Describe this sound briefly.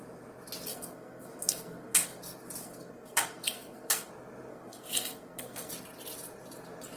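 Shell of a hard-boiled egg crackling and being picked off by hand, in a string of irregular small cracks and clicks.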